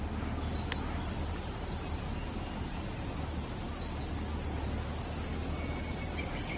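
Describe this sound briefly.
Steady high-pitched drone of summer insects in the grass over a low rumble.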